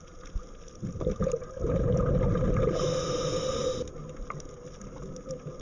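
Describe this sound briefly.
Scuba diver's regulator breathing underwater, recorded through the camera housing.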